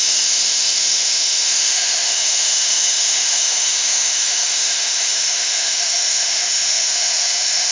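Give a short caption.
R-Tech CNC plasma cutter's torch cutting 11 mm steel plate.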